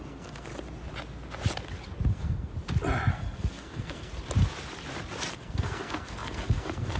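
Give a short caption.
Military-surplus camouflage poncho being pulled from its stuff bag, unfolded, shaken out and drawn on over the head: irregular rustling and crinkling of the waterproof fabric, louder in bursts, with occasional low rumbles.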